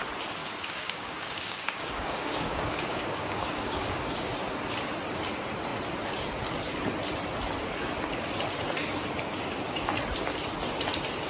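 Light rain falling: a soft, steady hiss with scattered drops ticking.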